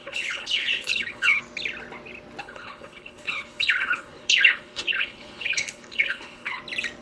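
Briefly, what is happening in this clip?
A breeding pair of budgerigars chattering at their nest box.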